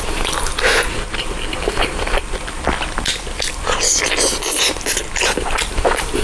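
Close-miked biting and chewing of glazed pork meatballs, with many irregular sharp clicks and crunches.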